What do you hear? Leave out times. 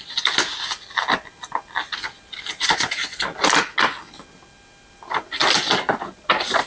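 A folded paper instruction leaflet handled and unfolded by gloved hands.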